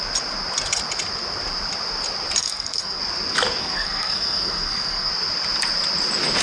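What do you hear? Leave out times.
Insect chorus, a steady high-pitched trill, with scattered light clicks over it.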